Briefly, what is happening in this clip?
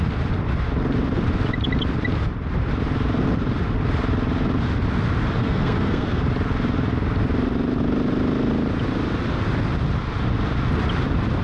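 Motorcycle engine running steadily while riding a gravel track, its note shifting a little with the throttle.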